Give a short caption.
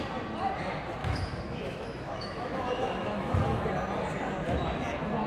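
Basketball game in a gymnasium: the ball bouncing on the court, players' shoes on the floor, and a crowd of student spectators shouting throughout, echoing in the hall.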